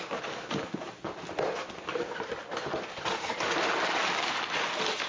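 Cardboard shipping box being torn open by hand: packing tape ripping and cardboard crackling, with a longer stretch of dense rustling in the second half as the flaps are pulled open.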